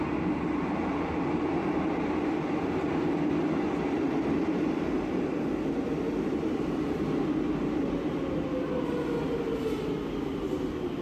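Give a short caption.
Madrid Metro train approaching through the tunnel and pulling into the station.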